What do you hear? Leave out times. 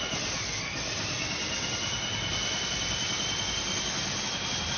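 Electric airless paint sprayer running: a steady high whine from the pump motor over the hiss of spray.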